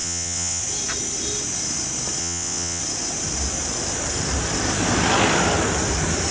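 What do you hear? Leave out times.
Outdoor ambience: a steady high-pitched hiss over a low rumble.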